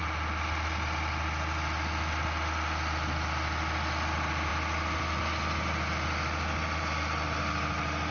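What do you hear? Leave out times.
Case IH 1455 XL tractor's six-cylinder turbo diesel running steadily under load while pulling a seed drill.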